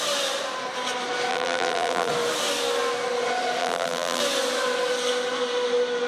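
2016 Formula 1 cars' turbo V6 engines running at high revs, giving a steady high-pitched whine. Cars pass close by just after the start and again about three and a half to four and a half seconds in, and each time the engine note drops in pitch as the car goes by.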